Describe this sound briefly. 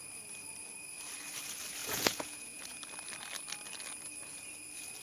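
Coconut palm fronds rustling and a few handling knocks.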